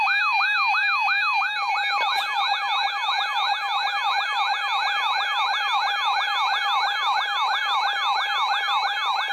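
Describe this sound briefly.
Several weather alert radios sounding their warbling alarms together for a severe thunderstorm warning.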